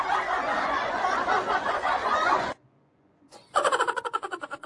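A dense, continuous noisy stretch that cuts off suddenly, then after a short silence a rapid run of "ha-ha-ha" laughter that fades out, the laughing sound in a children's clip illustrating laughing.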